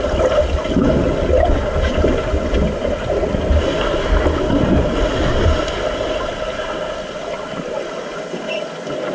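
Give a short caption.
Muffled underwater noise picked up by a camera on the pool floor: water churned by players' fins and rising air bubbles, with a steady hum underneath. Scattered dull knocks come through about a dozen times.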